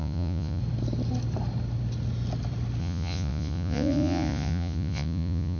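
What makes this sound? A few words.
hum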